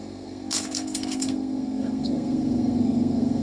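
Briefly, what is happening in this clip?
Glass rods clinking against one another in two short flurries as they are sorted through.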